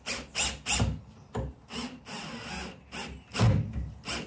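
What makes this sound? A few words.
cordless drill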